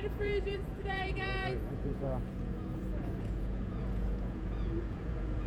Ribena Girl - The Cross, Worcester, UK
A girl advertises a soft drink in the busy pedestrian area of the city.